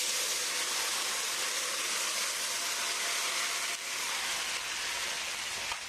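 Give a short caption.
Fried fish sizzling in hot oil in a wok, with a few clicks of the metal spatula.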